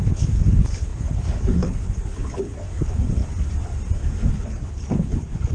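Wind rumbling on the microphone of an open boat on choppy water, with water lapping at the hull and a few faint knocks.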